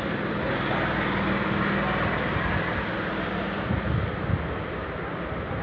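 Steady background rumble and hiss of road traffic with a low hum, and a few soft low knocks about three and a half seconds in.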